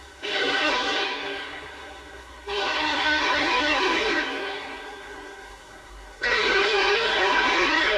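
BNSF SD70ACe diesel locomotive's air horn sounding three loud blasts for a grade crossing, each a steady multi-note tone that starts abruptly and fades away over a couple of seconds.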